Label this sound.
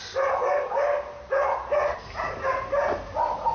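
dog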